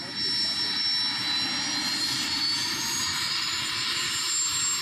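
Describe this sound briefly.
Twin rear-mounted turbofans of a small business jet at taxi power, a high whine that slides up and down in pitch over a steady rush.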